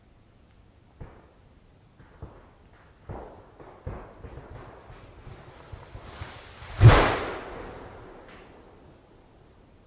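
A tree cracking and falling: several sharp snaps over a few seconds, a swelling rush, then one loud crash about seven seconds in that dies away over a couple of seconds.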